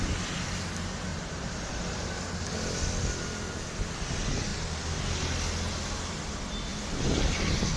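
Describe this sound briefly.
Road traffic: motor vehicles running and passing in a steady low rumble that swells now and then.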